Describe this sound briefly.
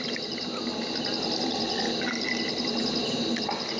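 Insects chirring steadily in a high, continuous trill with a fast pulsing over it, and a few sharp clicks scattered through.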